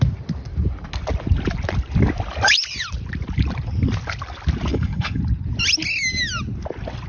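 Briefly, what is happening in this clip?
Dogs wading in a water-filled inflatable kiddie pool, the water sloshing and splashing in irregular bursts.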